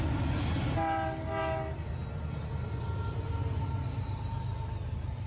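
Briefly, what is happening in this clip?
Freight train led by BC Rail diesel locomotive 4652 approaching and passing.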